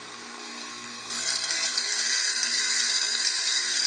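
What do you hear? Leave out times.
Wet tile saw running and cutting a slit into a glass bottle ring. A steady motor hum comes first.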